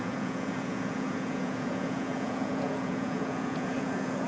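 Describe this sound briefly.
An engine running steadily with a constant low hum, at a vehicle extrication.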